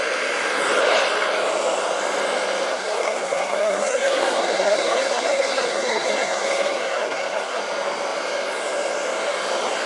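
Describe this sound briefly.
Handheld hair dryer running steadily on its hot setting, a continuous rush of air over a faint low motor hum, swelling a little now and then.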